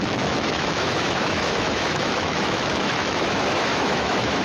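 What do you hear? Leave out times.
Steady wind noise buffeting the microphone of a moving Ural motorcycle, with the bike's flat-twin engine running at road speed underneath.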